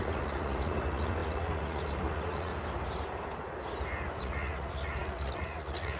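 A crow cawing: about five short caws in quick succession a little past halfway, over a steady low rumble.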